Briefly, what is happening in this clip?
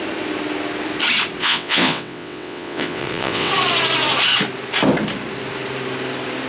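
Cordless DeWalt drill driving screws into wood in short bursts.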